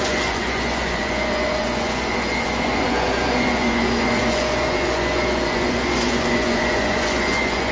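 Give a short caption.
Shark Navigator upright vacuum running with a steady whine, pushed back and forth over a shaggy rug, with scattered crackles of grit being sucked up.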